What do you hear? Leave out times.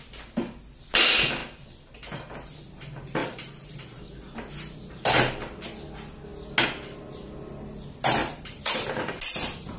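A large kitchen knife hacking into a whole pumpkin resting on a wooden chair seat: about twenty sharp knocks and cracks at uneven intervals as the blade is driven in and the pumpkin splits apart.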